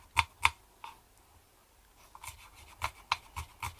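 Kitchen knife slicing a shallot on a wooden cutting board: sharp taps of the blade on the board, about three a second, with a pause of about a second and a half in the middle.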